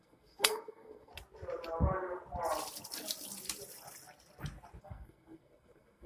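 Toluene poured from an upended plastic bottle into a plastic bucket: liquid glugging and splashing for a couple of seconds, after a sharp click about half a second in.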